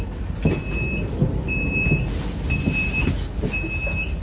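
Door warning signal of a Stadler FLIRT electric multiple unit: a high beep, each about half a second long, repeating about once a second, which warns that the doors are about to close. Low thumps of footsteps sound underneath.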